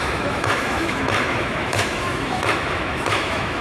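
Evenly spaced sharp knocks of hard striking, six in a row, about one every two-thirds of a second, like steady hammering or chopping.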